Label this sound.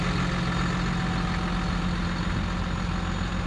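diesel engine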